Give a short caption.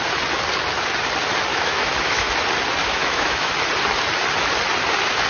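Heavy rain falling steadily, an even hiss with a few faint clicks.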